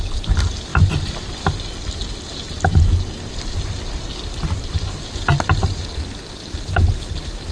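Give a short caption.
Large kitchen knife cutting goat's-milk cheese on a wooden board.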